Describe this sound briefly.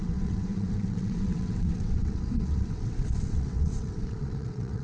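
A van engine idling, a steady low hum with a few fixed pitches that changes little.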